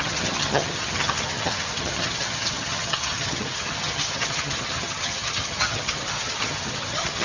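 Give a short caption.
Hailstones and rain striking paving slabs and garden plants: a steady, dense hiss full of sharp individual ticks as the hailstones hit.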